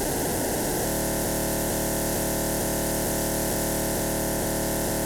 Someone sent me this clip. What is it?
Sound effects > Other
Strange FM Noise (SDR Recording)
Strange FM noise recorded with a Nooelec RTL-SDR USB stick using GQRX software on Linux. Recorded at approximately 466 MHz. Contains only noise.